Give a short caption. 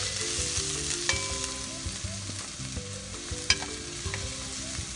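Sliced onions sizzling in hot oil in a nonstick wok, stirred with a wooden spatula. The spatula scrapes through them and knocks sharply against the pan a few times, each knock ringing briefly.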